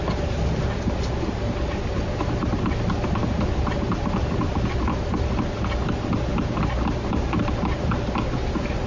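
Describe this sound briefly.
Quick light clicking and ticking of a screwdriver driving the small case screws into a Shimano Sedona 4000R spinning reel's case.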